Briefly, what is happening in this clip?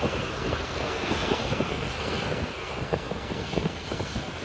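Boeing 787 jetliners' turbofan engines at takeoff thrust: a steady jet roar with a whining engine tone.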